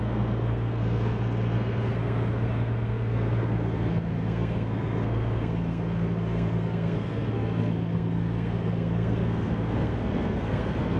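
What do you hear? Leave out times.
Kenworth semi truck's diesel engine running steadily at low revs as the tractor pulls slowly with a refrigerated trailer, an even deep drone.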